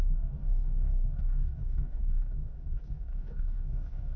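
A car driving, heard from inside the cabin: a steady low rumble of engine and tyres.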